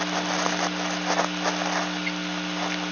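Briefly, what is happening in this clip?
Steady, low electrical hum in the recording, with faint scattered small ticks and rustles.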